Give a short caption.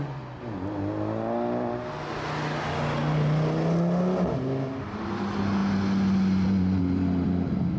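Performance cars accelerating past one after another, engines revving up through the gears in repeated rising sweeps with a drop at each shift.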